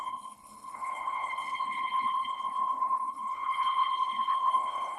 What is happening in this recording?
Ghostly C Note
A recording of a piano playing a C note, paulstretched into an ambient soundscape.
ambient, C, ghost, ghostly, note